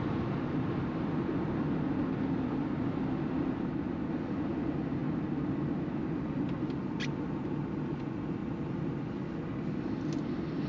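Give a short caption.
Road and tyre noise heard inside the cabin of a Mercedes EQB 350 4MATIC electric SUV on the move, a steady low rumble with no engine note.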